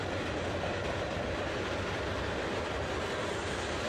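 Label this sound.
train horn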